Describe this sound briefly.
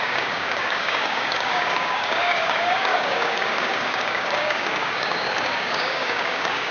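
Sustained audience applause in a hall, steady throughout, with indistinct voices under it.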